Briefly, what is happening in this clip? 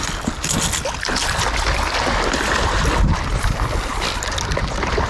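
Wind buffeting the microphone and water around a small fishing boat, with scattered clicks and knocks.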